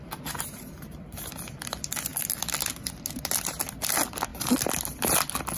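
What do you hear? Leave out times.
A 2009 Upper Deck Goudey baseball card pack's wrapper being torn open by hand and crinkled.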